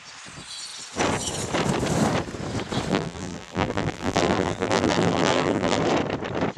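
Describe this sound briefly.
Wind buffeting the microphone in gusts.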